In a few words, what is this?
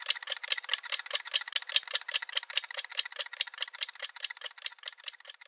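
clicking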